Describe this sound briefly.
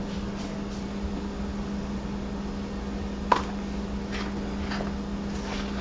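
Steady low hum.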